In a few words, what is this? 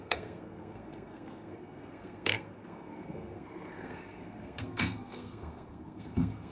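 spoon and bowl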